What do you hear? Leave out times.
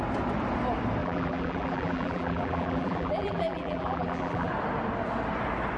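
London Underground tube train running along a surface platform.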